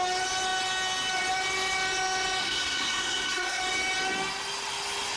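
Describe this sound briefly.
CNC router spindle whining steadily at high speed as its bit cuts a pocket into a board.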